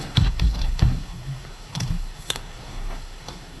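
Typing on a computer keyboard: a run of irregular key clicks as code is entered.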